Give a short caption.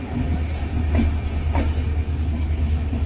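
LHB passenger coaches rushing past at speed: a steady, loud rumble of wheels on the rails with scattered sharp clicks.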